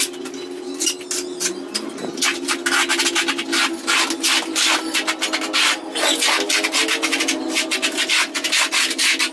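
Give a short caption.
Steel trowel scraping through cement-based tile adhesive on a concrete floor in many quick, uneven strokes, as the mortar is spread out and combed into ridges with a notched trowel.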